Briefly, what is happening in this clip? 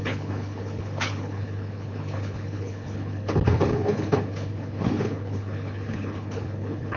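Washing up at a kitchen sink: crockery, pans and cutlery clinking and clattering against each other and the drainer, in scattered sharp knocks.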